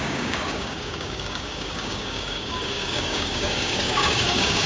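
Rail transit running noise; over the last second or two a steady high whine grows louder as a SEPTA PCC streetcar draws near.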